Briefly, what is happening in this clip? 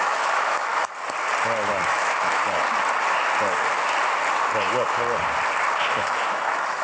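Audience applauding in a large hall.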